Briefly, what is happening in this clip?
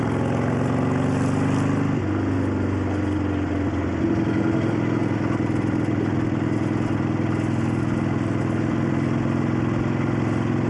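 The 1965 Harley-Davidson XLCH Sportster's 900 Ironhead V-twin running on the move, with its clacking valvetrain.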